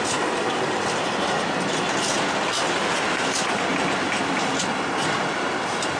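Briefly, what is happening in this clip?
Container freight train's loaded flat wagons rolling past close by: a steady rumble and rush of wheels on rail.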